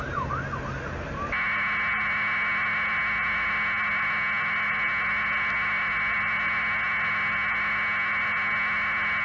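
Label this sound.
static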